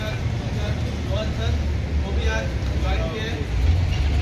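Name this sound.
engine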